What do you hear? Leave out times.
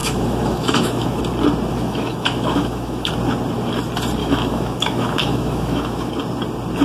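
A person chewing fried chicken, faint, with scattered small crunches and mouth clicks.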